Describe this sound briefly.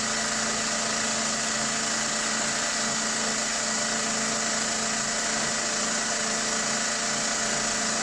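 Metal lathe running steadily, boring out an aluminium motorcycle engine crankcase with a boring bar; the motor and gearing give a constant hum with several steady tones.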